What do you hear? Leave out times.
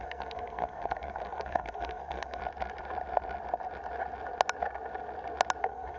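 Mountain bike riding over a stony dirt trail: a steady hum from the camera mount under irregular clicks, knocks and rattles as the bike rolls over stones, with a few sharper knocks.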